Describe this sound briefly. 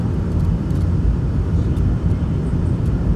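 Steady low rumble of cabin noise inside a McDonnell Douglas MD-88 airliner on approach to landing: airflow and its tail-mounted turbofan engines, with no change in level.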